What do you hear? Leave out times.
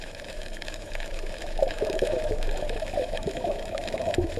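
Underwater ambience picked up by a submerged camera: a steady low hiss and rumble.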